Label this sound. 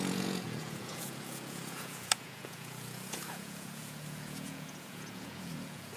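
UTV engine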